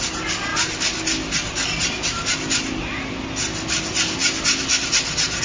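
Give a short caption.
Lemon rind scraped across a handheld flat grater for zest.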